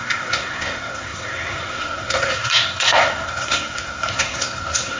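Light clicks and knocks of parts being handled and seated into a Technics turntable chassis during reassembly, with a few louder knocks a little over two seconds in.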